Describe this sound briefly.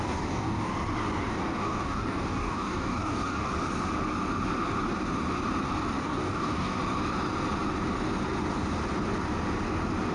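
Running noise heard inside a car of an Osaka Nagahori Tsurumi-ryokuchi Line linear-motor subway train between stations: a steady rumble and rush with wheel noise.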